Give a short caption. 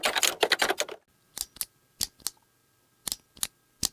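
Typing keystrokes.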